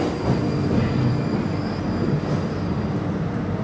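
Northern line 1995 Stock tube train heard from inside the carriage, rumbling along the track with a steady whine over the noise, gradually quietening as it runs into the station platform.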